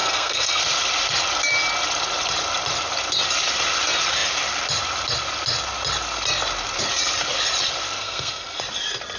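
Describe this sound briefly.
A metal spoon stirring and scraping in a stainless steel pot, with many sharp clicks against the pot, over oil and tomato paste frying.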